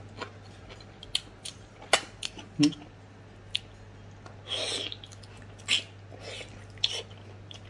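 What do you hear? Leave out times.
Close-up chewing of a person eating with bare hands: wet lip smacks and mouth clicks coming irregularly, over a steady low hum.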